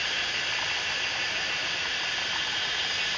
中路坑, 桃米里 - Cicada sounds and Frogs chirping
Cicada sounds, Frogs chirping
Zoom H2n MS+XY
Puli Township, 機車道, 17 May 2016, 18:36